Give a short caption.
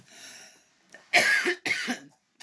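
A woman coughing in a fit.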